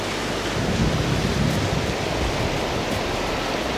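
Glacier-fed river rapids rushing over rocks: a loud, steady rush of white water with no break.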